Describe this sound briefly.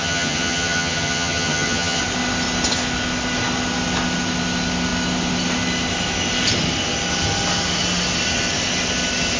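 Automatic edge banding machine running steadily with its dust extraction: a dense, even machine noise with a constant low hum. A few small ticks come through it.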